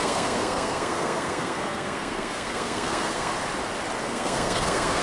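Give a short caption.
Sea surf.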